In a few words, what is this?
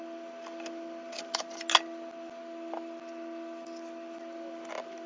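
hum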